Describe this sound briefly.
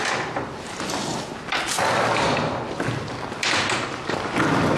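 Heavy securement chains being handled over a steel coil on a flatbed trailer: several bursts of rattling with thumps and knocks against the coil and trailer deck.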